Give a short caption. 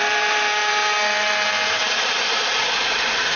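A DIY CNC router's 4.5 kW spindle milling aluminium: a steady high-pitched whine made of several held tones over a constant hiss.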